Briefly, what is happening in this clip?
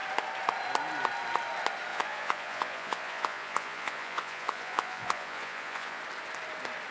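Audience applauding.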